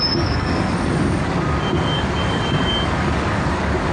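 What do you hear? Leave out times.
Steady low rumble of a running escalator and the station's background noise, with a few faint clicks.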